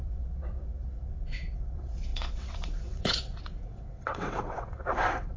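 Handling noises from a Vapman vaporizer and its black plastic case being taken apart by hand: a sharp click a little over two and a half seconds in, then rubbing and scraping as the parts are pulled apart.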